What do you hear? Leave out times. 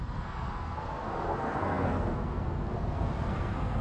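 Traffic and road noise heard from a car driving through city streets: steady tyre and engine rumble.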